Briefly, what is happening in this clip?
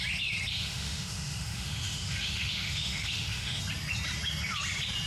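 Many small birds chirping and calling throughout, short quick notes overlapping one another, over a steady low rumble.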